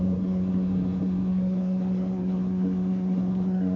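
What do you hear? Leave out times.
Aircraft engines droning steadily, heard from inside the cabin.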